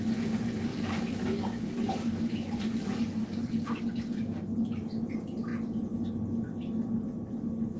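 Chicken breasts simmering in gravy in a frying pan, a steady bubbling with many small pops, over a steady low hum.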